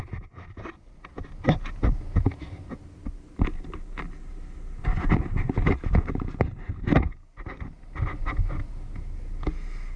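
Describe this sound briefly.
Knocking and rubbing of a small camera being handled up close and set in place.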